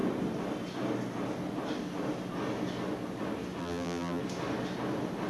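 A steady mechanical hum over a low rumble, with a faint, constant pitched drone.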